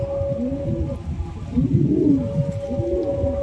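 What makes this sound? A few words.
pigeon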